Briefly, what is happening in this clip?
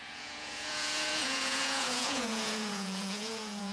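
Rally cars at full speed on a stage, one after another, their engines revving hard and rising and falling through gear changes and lifts for corners.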